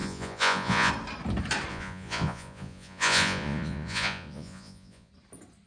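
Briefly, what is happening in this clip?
A draft horse's work harness being handled after coming off the horse: its metal hames and buckles clink and rattle against the leather in several irregular bursts.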